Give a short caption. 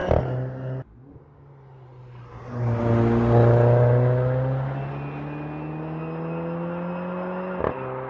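Mercedes A45 AMG's turbocharged four-cylinder engine accelerating hard, its pitch rising steadily.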